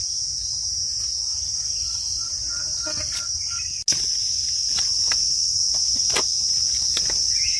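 A steady, high-pitched insect drone from a chorus of forest insects. About halfway there is one sharp click, after which the drone is a little louder, and a few faint clicks follow.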